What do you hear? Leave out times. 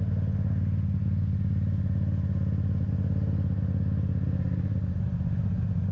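Yamaha MT-07's parallel-twin engine running steadily as the motorcycle is ridden along.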